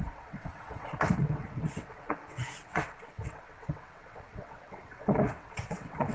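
Mostly quiet, with a few scattered knocks and clicks, the sharpest about a second and a half and about two and a half seconds in, and a small cluster of them past the middle.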